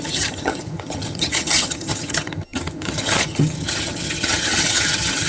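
Cellophane wrapping being crinkled and torn off a box by hand, with one sharp crack about three and a half seconds in and a steadier rustling over the last second and a half.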